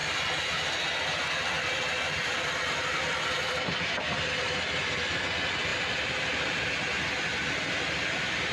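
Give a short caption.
Band sawmill running: a steady, loud machine hiss and hum.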